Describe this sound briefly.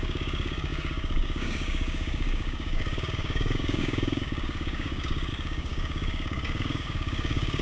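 Dirt bike engine running while being ridden along a rough trail.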